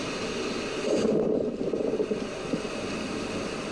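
Steady rushing of ocean surf and wind on a sandy beach, swelling for a moment about a second in.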